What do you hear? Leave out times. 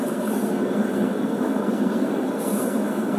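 Steady rumble of a moving train heard from inside the carriage, with scattered sharp clicks and knocks.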